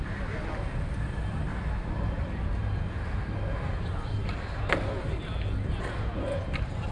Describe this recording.
Plaza outside the hospital, Young people are skateboarding, Binaural recordings, Sony PCM D50 + Soundman OKM II